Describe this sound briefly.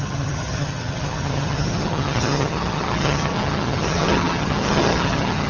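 Buick 225 cu in Dauntless V6 with a single carburettor, idling.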